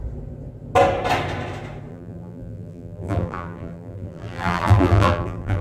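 Pots and dishes being handled at a kitchen sink. A sharp knock with a short ring comes about half a second in, then a single click, then a stretch of busy clattering near the end.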